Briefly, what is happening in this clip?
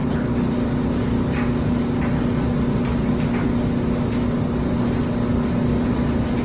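Front-loading clothes dryer running: a steady hum and low rumble from the turning drum as the load tumbles, with faint scattered clicks.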